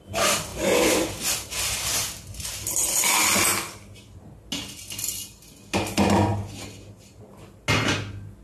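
Dry-roasted chana dal, urad dal, red chillies and curry leaves tipped from a steel plate into a steel mixer-grinder jar, the grains rattling and scraping against the steel for about three and a half seconds. A few short clinks of steel on steel follow.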